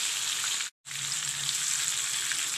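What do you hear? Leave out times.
Whole masala-marinated chicken frying in hot mustard oil in a karahi: a steady sizzling hiss.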